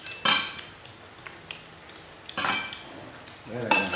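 Metal spoons clinking against ceramic bowls and a metal pot on the table: three sharp clinks with brief ringing, about half a second in, in the middle and near the end.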